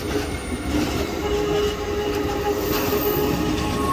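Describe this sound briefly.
Taipei Metro train's steel wheels squealing as it rounds the curving depot tracks at low speed, over the rumble of the cars: a long squeal made of several steady high tones.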